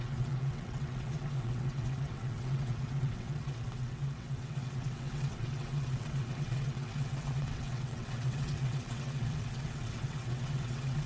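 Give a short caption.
Steady hum of a kitchen appliance's motor running, unchanging throughout.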